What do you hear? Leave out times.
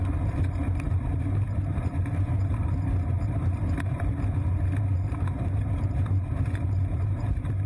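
Loud, steady low rumble of a bicycle ride picked up by a seat-post-mounted GoPro Hero 2 in its housing: wind on the housing and vibration from the tyres rolling on pavement.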